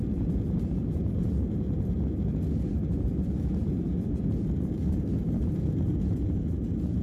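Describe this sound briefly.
Steady low roar of a jet airliner heard from inside the cabin in flight, even and unbroken throughout.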